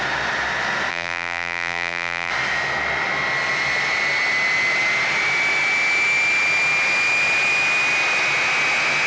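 Orenda Type 14 axial-flow turbojet running on diesel fuel on a test stand and accelerating. A steady roar carries a high whine that climbs slowly in pitch, and the whole sound grows louder about four and a half seconds in.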